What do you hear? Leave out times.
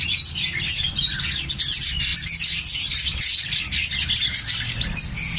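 A mixed aviary flock of zebra finches and budgerigars chirping and chattering without a break, many birds calling over one another.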